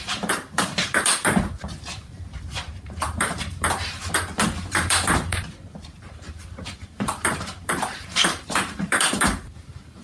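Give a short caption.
Table tennis rally with a Stiga Carbonado 45 carbon blade: the ball clicks sharply off the bats and bounces on the table in quick alternating knocks, in several rallies with short breaks between them.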